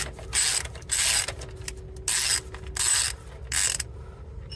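Socket ratchet clicking in about six short bursts, one with each back-swing of the handle, as the 24 mm grease fitting on a 2014 Yanmar ViO35's track adjuster is unscrewed to let grease out and slacken the track. The clicking stops about three and a half seconds in.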